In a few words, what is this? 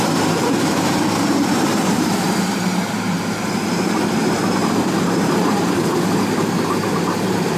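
tractor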